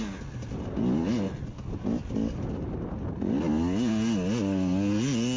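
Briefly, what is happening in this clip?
Two-stroke engine of a KTM EXC 250 TPI enduro bike, heard from the rider's seat, revving up and down over and over as the throttle is worked on and off.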